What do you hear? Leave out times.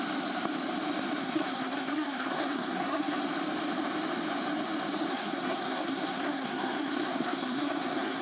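Model gas-turbine engine of a large scale BO-105 helicopter spooling up.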